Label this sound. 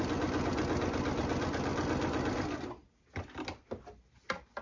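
sewing machine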